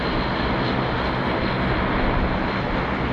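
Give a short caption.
A Bombardier Dash 8 Q400 turboprop taxiing, its Pratt & Whitney PW150A engines and propellers running steadily.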